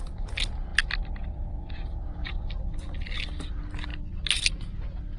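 Footsteps crunching through dry leaves and brush, with dry stalks and twigs snapping and crackling at irregular moments, over a steady low rumble.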